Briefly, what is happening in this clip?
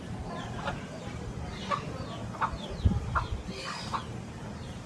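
Chicken clucking.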